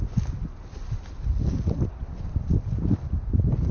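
Wind buffeting the camera microphone: an uneven, gusty low rumble that rises and falls.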